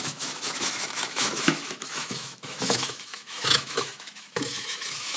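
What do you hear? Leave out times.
Cardboard packaging and the plastic bag around a new laser printer being handled.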